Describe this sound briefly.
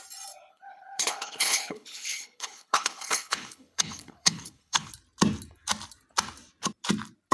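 Pestle working in a stone mortar. First come scattered knocks and scrapes as fried green chillies and tomatoes go in.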